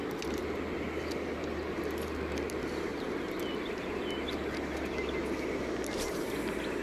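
Steady low outdoor rumble with scattered small clicks, and a brief swish about six seconds in as the spinning rod is cast.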